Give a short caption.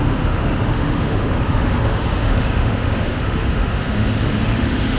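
City street traffic: a steady low rumble of vehicles.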